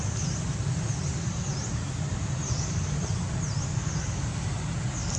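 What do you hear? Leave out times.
Outdoor ambience.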